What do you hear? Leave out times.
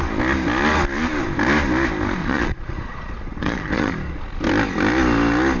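Dirt bike engine ridden hard on a rough trail, its note climbing in pitch again and again as the rider accelerates through the gears, dipping briefly each time the throttle is shut. Wind rushes over the microphone and the bike clatters over the bumps.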